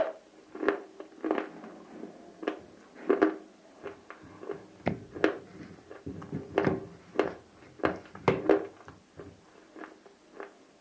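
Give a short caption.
Close, repeated crunching and chewing of dry grey clay cubes coated in roasted nakumatt clay paste.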